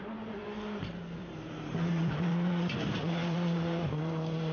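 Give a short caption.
600 hp turbocharged rallycross cars driven hard: the engine note climbs through the gears with quick upshifts, drops off when lifting and picks up again, over and over.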